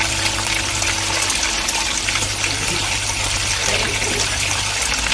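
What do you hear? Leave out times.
Water running steadily in a kitchen, with small splashes and clicks.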